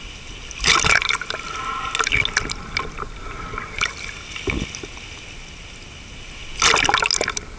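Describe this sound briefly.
Sea water sloshing and gurgling around a camera that dips in and out of the waves, with several loud splashing rushes of water breaking through a steady watery hiss.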